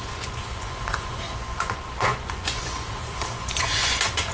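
Scattered light clicks and taps of hands and a screwdriver handling a laptop's plastic underside, with one sharper click about two seconds in.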